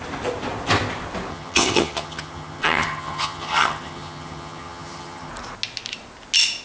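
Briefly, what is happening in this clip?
Steel sockets being picked out of a socket tray and fitted to a ratchet: a string of sharp metal clinks and knocks.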